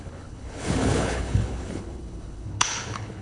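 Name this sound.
water tap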